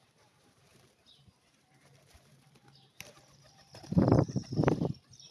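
Pigeons flapping their wings hard close to the microphone, in two or three loud, noisy flurries starting about three and a half seconds in, after a quiet stretch.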